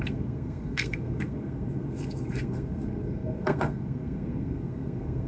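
Small sharp clicks from close handling: two double clicks about four seconds apart, with fainter ticks between, over a steady low hum.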